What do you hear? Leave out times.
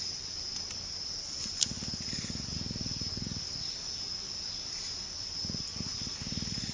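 Steady high-pitched insect drone of a tropical forest.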